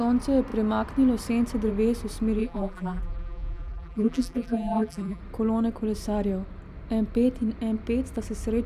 writing reading window, Karl Liebknecht Straße, Berlin, Germany - may 19 2013, 10:41
10:41 / 19. maj 2013
Dva psa, iste pasme, moški in ženska s povodcem. Trije kolesarji, eden ima pripeto prikolico za otroka. Vozeči šotor. Dva dečka, iste svetlo modre majčke in kratke hlače ter bela klobuka. Eden stoji na obodu travnate formacije. Bus TXL s harmoniko. Sonce je premaknilo sence dreves v smeri okna. Gruče sprehajalcev, kolone kolesarjev. M5 in M5 sta se srečala neposredno pod mojim oknom. Bus M48. Gruča ljudi prečkala prehod za pešce. Trije kolesarji v športni opravi, vsi s čeladami. Vrsta kolesarjev na nasprotni strani ceste. Štirikolesnik in oranžna čelada, trije motorji. Siv avto. M4 zavija. Trije ljudje vstopajo v bel avto. Moder avto. Rdeč, oranžen, srebrn, srebrn, črn. Rumen motor.
Kolesarji se nabirajo pred semaforjem.
Srebrn vlak zgoraj z rumenimi črtami.
Senca televizijskega stolpa je bližje oknu. Sonce je delno za njegovo kuglo. Dobrodošla senca v sobi.
M črne barve.
Pešci hodijo v parih, dva in dva ali štirje.